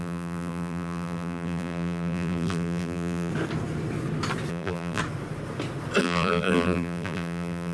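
A person coughing twice in quick succession about six seconds in, after a few light clicks and taps.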